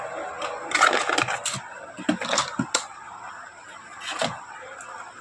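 Sharp clicks and cracks of hard plastic as the toy robot dog and its small parts are handled, in a few separate bunches with a last click about four and a half seconds in.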